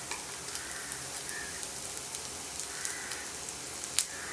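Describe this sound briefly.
Noodle vadas sizzling in a little oil in a non-stick frying pan, with a few light clicks of a metal spoon against the pan as they are moved.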